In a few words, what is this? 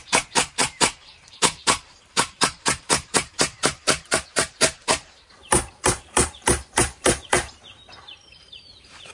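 chopping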